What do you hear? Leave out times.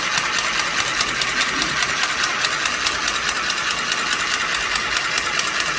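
Handheld electric mini sewing machine running and stitching through fabric.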